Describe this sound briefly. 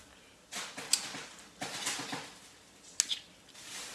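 Close-miked clicks and crackles of crab leg shells being cracked and picked apart by hand with a small pick, with eating sounds between.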